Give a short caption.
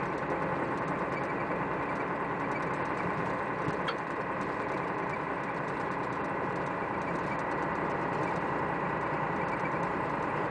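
Ikarus 395 coach on a Scania chassis heard from inside while under way: engine and drivetrain running with a steady high whine.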